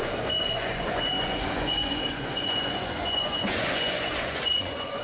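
Forklift warning beeper sounding a steady, high-pitched beep about two and a half times a second, over the running noise of forklifts working at a loading dock, with a louder burst of noise about four seconds in as the forklift passes close by.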